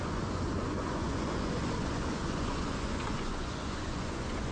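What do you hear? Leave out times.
Ocean surf washing over rocks, with wind rumbling on the microphone.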